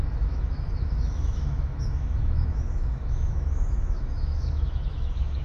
all the mornings of the ... - jun 14 2013 friday 07:07
Maribor, Slovenia